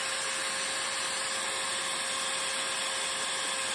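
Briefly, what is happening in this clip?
Small power-tool motor running steadily with a constant whine, spinning the brass head of a 12-gauge shotgun shell while abrasive paper is held against it, sanding the brass.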